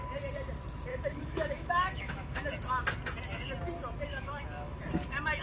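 Ambulance engine idling with a steady low rumble, with indistinct voices over it.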